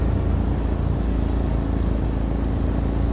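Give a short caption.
ATV engine running at a steady, even speed, a constant low drone with no revving, as the machine breaks trail through fresh snow.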